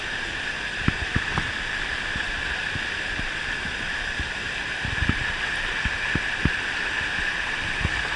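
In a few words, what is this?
river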